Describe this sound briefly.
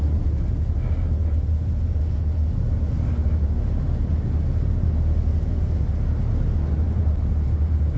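Harbour ferry's diesel engines running with a steady low rumble, over the rush of churning water in the propeller wash behind the stern.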